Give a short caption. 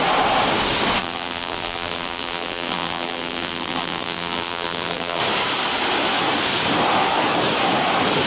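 Pressure washer jet spraying water onto a car's alloy wheel and tyre: a loud, steady hiss of spray as it rinses off wheel cleaner and grime.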